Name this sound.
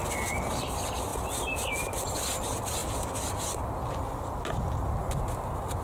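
paintbrush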